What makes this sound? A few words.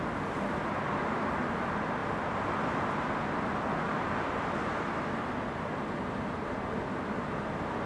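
train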